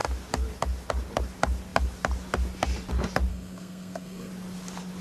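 Rapid, even knocking, about three or four strokes a second, each with a dull thud, stopping about three and a half seconds in: a plastic junction box being tapped into a soil section to take a micromorphology sample.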